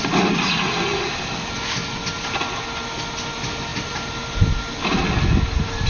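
Steady mechanical-sounding background noise with a few sharp clicks, then several low thuds near the end as something knocks against the microphone close by.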